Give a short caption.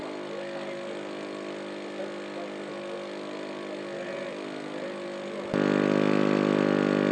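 Diesel locomotive engine idling steadily.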